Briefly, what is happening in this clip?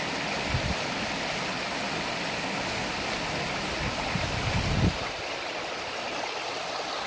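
Shallow creek water running steadily over rocks in riffles, an even rushing.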